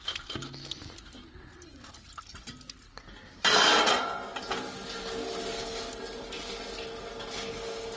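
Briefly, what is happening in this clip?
Pots and dishes clattering in a handful of separate knocks and clinks.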